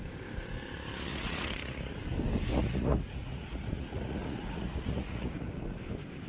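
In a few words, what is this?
wind noise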